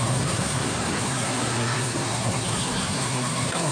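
Steady outdoor background: a low hum with a thin, constant high hiss above it. A few faint chirps come through around the middle, and a single short click sounds near the end.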